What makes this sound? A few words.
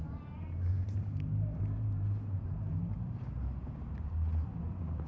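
car engine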